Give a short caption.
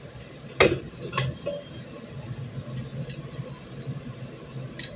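Small steel parts of a Beretta 92FS pistol clicking and clinking as they are worked by hand and with pliers during disassembly.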